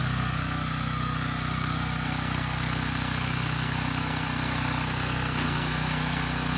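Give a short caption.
Gas pressure washer engine running steadily under load, with the hiss of the water spray from the wand; the engine note shifts slightly a couple of times.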